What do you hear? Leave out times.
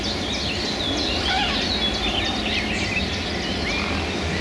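Small birds chirping and singing over a steady low background noise at a lakeside.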